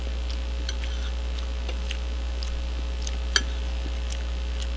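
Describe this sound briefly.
Steady low electrical hum, with scattered light clicks of a metal spoon and fork against a plate of jjajangmyeon.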